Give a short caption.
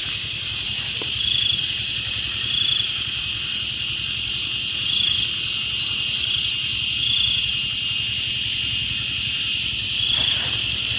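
Steady high-pitched chorus of insects.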